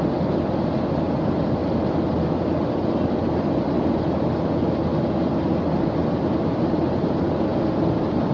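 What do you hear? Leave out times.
Steady in-flight cabin noise of a jet airliner, heard from inside the cabin: an even, deep rush of engine and airflow noise that holds unchanged throughout.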